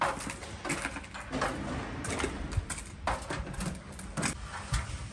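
Irregular clicks, knocks and clatter of work around a boat's hull, with a man climbing an aluminium stepladder while carrying a case.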